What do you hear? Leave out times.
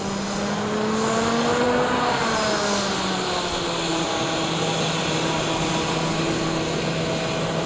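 RFB Fanjet 600's ducted-fan turbine engine running as the aircraft taxis: a steady engine tone with a high turbine whine.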